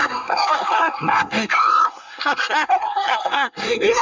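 A man laughing hard in a string of short, high-pitched whooping bursts.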